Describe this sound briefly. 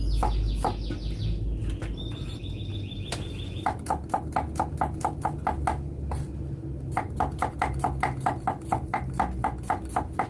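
Broad steel cleaver slicing garlic cloves and shallots on a thick wooden log chopping block.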